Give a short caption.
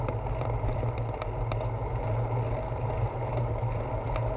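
Bicycle riding fast along a concrete sidewalk, heard through a handlebar-mounted GoPro Hero 4: a steady low rumble of wind and road vibration, with many small clicks and knocks as the tyres run over bumps and seams in the path.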